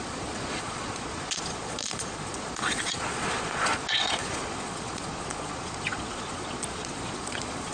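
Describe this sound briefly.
Wood fire crackling with irregular sharp pops. The firewood is poorly dried, and the speaker says it is slow to catch and smokes a lot.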